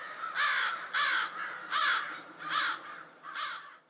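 Crow cawing: a run of harsh caws about three-quarters of a second apart, softer at first, with the five loudest from about half a second in.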